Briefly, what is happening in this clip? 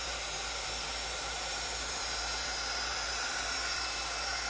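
Handheld electric heat gun running steadily, its fan blowing hot air over wet epoxy resin.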